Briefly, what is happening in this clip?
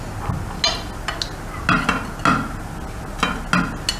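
Glass baking bowl and ceramic plate clinking and knocking together as a cake is turned out of the bowl: about ten short, sharp taps at uneven intervals.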